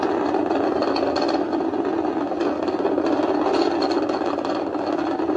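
SpaceX Falcon 9 first stage's nine Merlin engines firing during ascent: a steady, dense rumble with no breaks.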